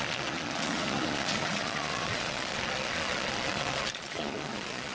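Pickup truck engines running at low speed amid outdoor noise. The sound changes abruptly twice in the second half.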